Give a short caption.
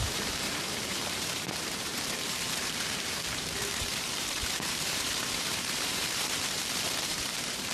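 Wet snow falling: a steady soft hiss, with now and then a single sharp tick.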